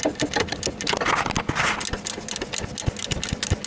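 Ratchet wrench with a 14 mm socket clicking in quick runs as it turns the alternator mounting bolt, running the bolt in without tightening it.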